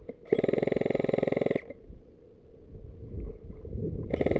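Airsoft electric gun firing two full-auto bursts, a rapid even chatter of about fifteen shots a second: the first about half a second in and lasting just over a second, the second near the end and lasting about a second.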